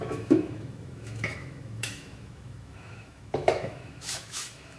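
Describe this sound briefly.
Steel spoon spreading garlic mayonnaise over shawarma flatbread on butter paper: scattered soft scrapes and taps of the spoon.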